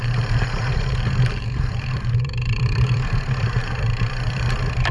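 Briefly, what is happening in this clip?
Off-road motorcycle engine running steadily as it rides a rough trail, with scraping and clattering from the bumpy ground.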